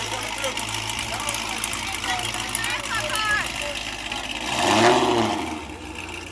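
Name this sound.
car engine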